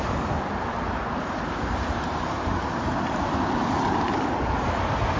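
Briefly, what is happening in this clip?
Road traffic on a wide city road.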